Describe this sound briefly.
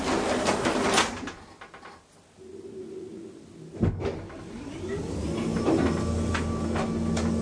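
Motala Hissar elevator running.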